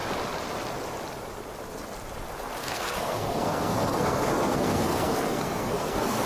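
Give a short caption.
Sea waves surging and washing back on a rocky beach.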